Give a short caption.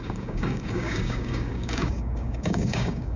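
Handling noises.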